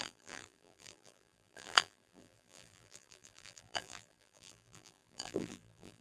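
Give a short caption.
Serving utensils knocking and scraping against a glass bowl and glass serving plate as coleslaw is spooned out.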